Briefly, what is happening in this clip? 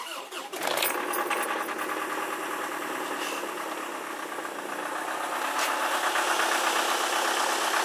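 Mazda 323F 2.0-litre diesel engine cold-started after a night at −20 °C: a few light clicks.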